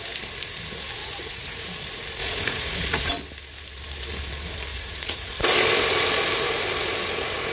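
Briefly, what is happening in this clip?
Onion and whole-spice masala frying in oil, sizzling.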